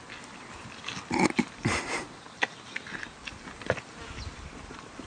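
Rams crunching and chewing raw vegetables and apple, with several sharp crunches, and a brief insect buzz about one and a half seconds in.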